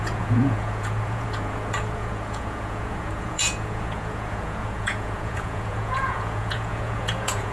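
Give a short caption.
Eating sounds of fried fish and rice taken by hand from a glass bowl: scattered sharp clicks of mouth smacks and chewing.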